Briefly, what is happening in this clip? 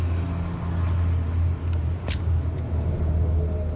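Pliers and a metal hose clamp being handled on a coolant hose: scattered sharp clicks and taps over a steady low hum.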